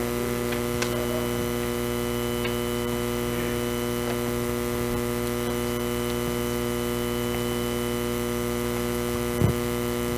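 Steady electrical mains hum over near silence, with a soft thump about a second before the end.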